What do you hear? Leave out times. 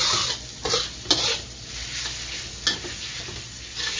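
Sliced mushrooms with shallot and garlic frying in oil in a wok, sizzling steadily.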